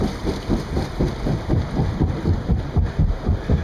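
Churning, rushing water alongside a river-rapids ride boat, with irregular low rumbling thumps throughout.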